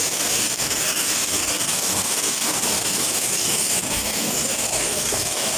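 Small waterfall cascading over rocks: a steady rush of falling and splashing water.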